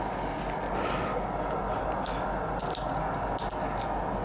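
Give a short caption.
Steady sizzling of food on a WMF tabletop grill.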